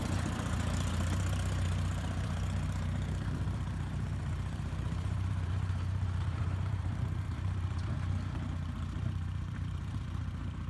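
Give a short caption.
Gehl 2600 skid-steer loader's engine running steadily as the loader drives.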